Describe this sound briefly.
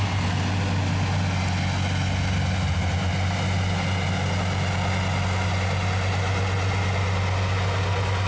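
Heavy diesel engine of earthmoving equipment running steadily with a deep, continuous rumble.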